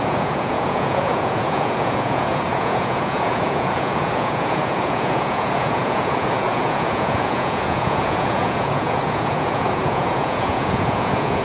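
Steady rush of a waterfall pouring into a rock pool.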